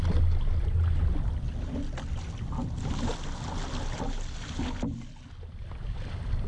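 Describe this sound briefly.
Wind rumbling on the microphone of a camera mounted on a small sailing dinghy under way, with water washing along the hull and occasional clicks from the rigging.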